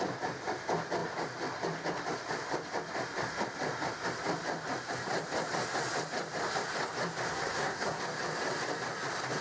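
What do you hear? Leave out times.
Two steam locomotives, an LNWR Coal Tank and an LNWR Super D, double-heading a passenger train past at work.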